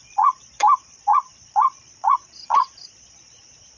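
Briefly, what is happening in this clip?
White-breasted waterhen (ruak-ruak) calling.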